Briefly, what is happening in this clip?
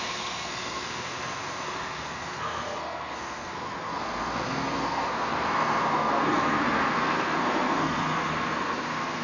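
Class 170 Turbostar diesel multiple unit pulling away from a station: its underfloor diesel engines run at a low drone.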